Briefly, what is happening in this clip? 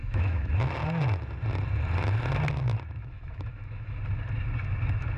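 Legends race car's Yamaha inline-four motorcycle engine idling.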